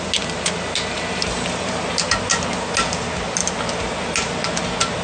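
Scattered sharp metallic clicks, some in quick groups of two or three, from a ratcheting inch-pound torque wrench being worked on bolts at the top of an engine as they are tightened and torqued.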